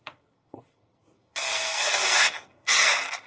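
Silicone intake coupler being pushed and twisted onto the throttle-body inlet, rubbing and scraping against it. There are a couple of light clicks, then two loud stretches of rubbing, about a second long and then about half a second long.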